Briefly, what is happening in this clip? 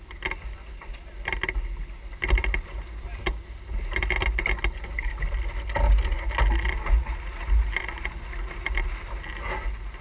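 Wind buffeting the microphone and water rushing along the hull of a sailing yacht under way, with irregular knocks and clicks on deck.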